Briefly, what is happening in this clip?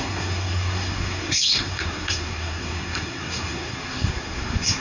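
Lovebirds giving a few short, high-pitched chirps and squawks, spaced out.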